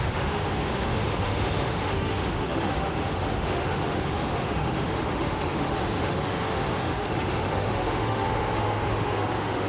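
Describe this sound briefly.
Go-kart engine running steadily at speed, with a dense rush of wind and tyre noise over it and no large swings in revs.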